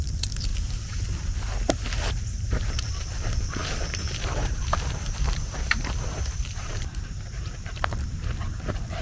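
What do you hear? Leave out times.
Dogs and a person moving through grass: scattered footfalls, rustling and small clicks over a steady low rumble, with no barking.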